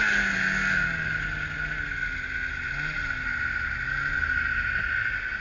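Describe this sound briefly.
Snowmobile engine running at steady high revs while ploughing through deep powder, with a high whine over it and a few brief dips in pitch.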